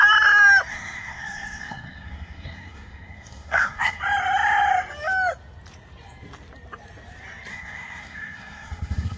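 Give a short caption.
Gamefowl roosters crowing.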